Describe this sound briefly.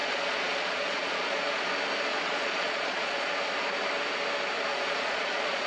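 TIG welding arc burning steadily at 200 amps from a water-cooled torch: an even hiss with a faint steady hum, over the running welder and its coolant cooler.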